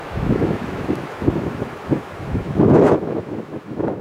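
Wind buffeting the microphone in irregular gusts, with a low rumble. The strongest gust comes about three seconds in.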